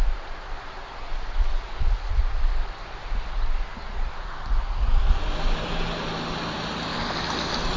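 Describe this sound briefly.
Wind buffeting the microphone with an uneven low rumble while a narrowboat cruises up and passes close alongside.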